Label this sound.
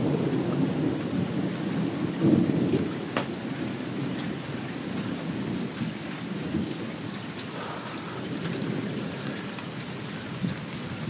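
thunderstorm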